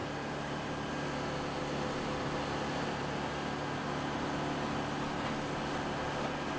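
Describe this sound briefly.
A Bandit wood chipper and a Kobelco SK75SR excavator running together: a loud, steady diesel drone.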